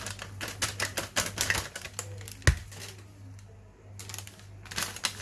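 Ground meat frying in a pan, crackling and popping irregularly and fast, with one sharp, loud pop or knock about halfway through, over a low steady hum.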